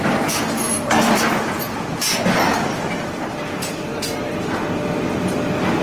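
Heavy forging machinery running steadily in a forge shop, with a few irregular sharp metal knocks, the loudest about a second in, as a punch is driven through a red-hot steel flange forging.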